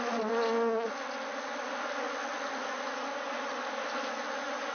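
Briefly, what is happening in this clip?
A steady hum of many honeybees buzzing in and around an opened hive.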